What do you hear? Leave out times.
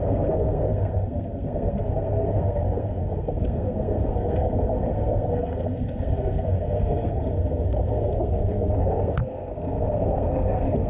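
Muffled underwater rushing and bubbling of air streaming out of a surface-supplied diving helmet, steady throughout, with one sharp knock late on.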